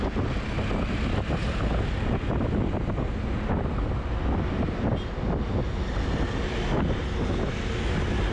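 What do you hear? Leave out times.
Steady road and engine noise heard from inside a moving vehicle, with some wind on the microphone.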